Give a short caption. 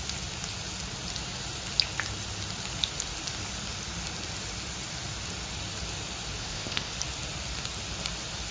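Onion pakoda batter frying in hot oil in a kadai.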